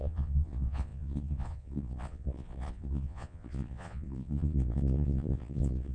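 Hoofbeats of a horse cantering on a sand arena: a run of muffled thuds and knocks, with the horse approaching and taking a jump near the end.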